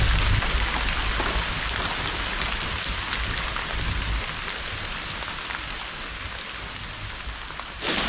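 Steady rain falling, an even hiss full of small separate drop hits. A low rumble under it fades away over the first half, and a louder rush of noise starts suddenly near the end.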